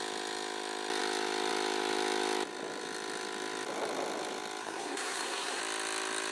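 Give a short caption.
Air compressor running steadily, blowing air into a large inflatable pool float, its motor hum overlaid with a hiss of air. The pitch and loudness shift abruptly several times.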